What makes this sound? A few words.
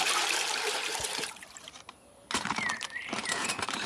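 water pouring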